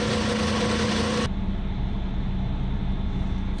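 Volkswagen Jetta engine idling steadily while it warms up, heard first from beneath the car, then after an abrupt cut about one and a half seconds in, duller and quieter from inside the cabin.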